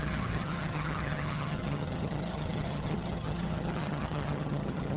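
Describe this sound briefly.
18 hp super kart engine running continuously, heard from onboard the kart.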